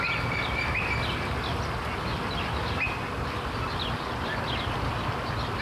Grugapark, Virchowstr. 167 a, Essen, Deutschland - essen, gruga park, bird free fly areal
Im Gruga Park in der Vogelfreiflug Anlage. Die Klänge der Vogelstimmen.
Inside the Gruga Park in an areal where birds are caged but are enabled to fly around. The sound of the bird voices.
Projekt - Stadtklang//: Hörorte - topographic field recordings and social ambiences